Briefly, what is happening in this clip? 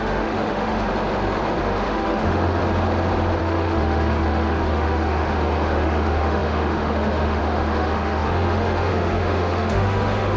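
A 2017 Kawasaki SX-R 1500 stand-up jet ski running steadily at speed on a river, its engine drone mixed with rushing wind and water.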